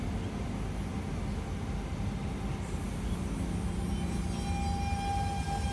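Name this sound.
metro train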